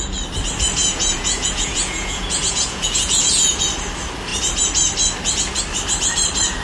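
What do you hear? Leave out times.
Several small birds chirping and whistling throughout.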